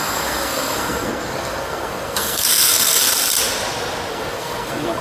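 Automatic pipe flange welding machine running with a steady mechanical noise. About two and a half seconds in, a loud hiss cuts in for about a second and then stops.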